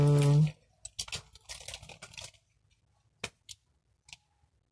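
A voice holds a drawn-out 'uhh' for about a second at the start. Faint rustling follows, then a computer mouse clicks three times a little past the middle.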